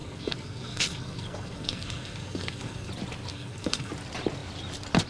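Footsteps of a man hurrying over outdoor ground: a scatter of irregular knocks and scuffs, the sharpest just after the start, over a steady background hiss.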